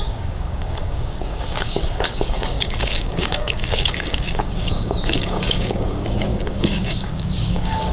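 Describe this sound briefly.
Eating by hand: fingers squishing rice and dal on a paper plate and mouth chewing, with many small wet clicks and smacks.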